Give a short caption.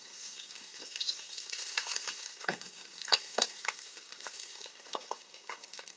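Fat sizzling and spitting under a spit-roasting chicken on a grill: a faint hiss with irregular sharp pops and crackles.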